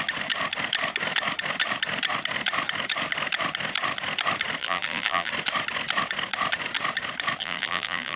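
Bow drill in use: a cedar spindle spun by a sawing bow, squeaking and grinding in the socket of a damp cedar hearth board in a fast, even rhythm of strokes.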